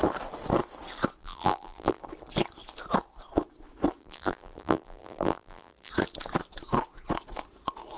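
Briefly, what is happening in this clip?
Close-miked crunching and chewing of frozen blue sweet-ice chunks, a rapid, irregular run of sharp crunches with no let-up.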